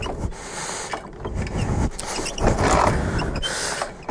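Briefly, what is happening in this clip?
Harley-Davidson V-twin's electric starter cranking the engine in several attempts with short breaks between them, and the engine not catching: the bike won't start.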